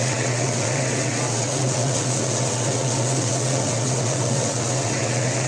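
Electric sheet-metal power flanger (edger) running steadily with a constant motor hum and hiss while the edge of a curved duct-elbow cheek is fed through it to turn a flange.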